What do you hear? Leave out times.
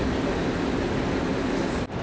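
Outdoor city ambience.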